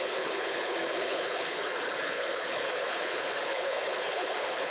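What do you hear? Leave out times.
A few light handling clicks.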